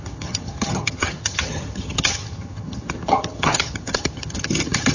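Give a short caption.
Wood fire in a metal grill crackling and popping.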